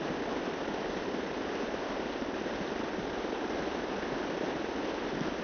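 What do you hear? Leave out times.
Steady rush of fast-flowing, shallow river water, with a few brief low wind buffets on the microphone.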